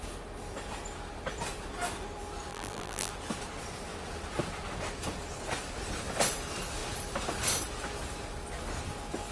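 Passenger train rolling along the track, heard from an open coach window: a steady low rumble of wheels on rail, broken by irregular sharp clicks and knocks, with a faint steady squeal from the wheels underneath.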